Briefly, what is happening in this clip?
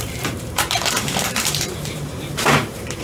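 Crinkling and rustling of a clear plastic card sleeve and holder as gloved hands work a trading card into it.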